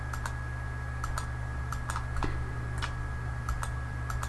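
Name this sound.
computer mouse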